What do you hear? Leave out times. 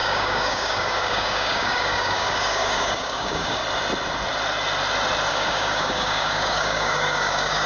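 Tümosan tractor's diesel engine running steadily under load while pulling a tiller through the soil.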